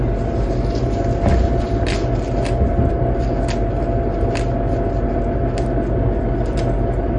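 Fresh basil leaves being torn by hand: soft crisp rustling with scattered small snaps and clicks, the sharpest about one and a half seconds in, over a faint steady hum.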